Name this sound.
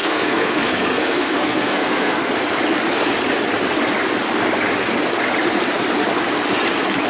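stream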